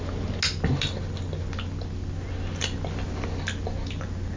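The end of a sip from a shaker cup, then a person's mouth tasting the drink: a few sharp lip smacks and tongue clicks about half a second in, followed by soft, scattered smacks.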